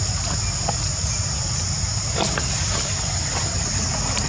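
Steady high-pitched insect chorus droning in forest, with a low background rumble and a sharp click followed by a smaller one about two seconds in.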